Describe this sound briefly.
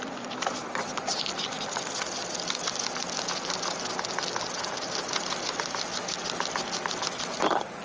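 Screwdriver working on a Shimano Crane GS bicycle derailleur, with its small metal parts clicking and knocking over a plastic tub.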